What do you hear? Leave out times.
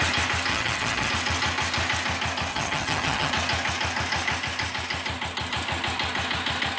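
Diesel engine of a lifted Wheel Horse garden tractor idling steadily with an even, rapid pulse, shortly after a cold start.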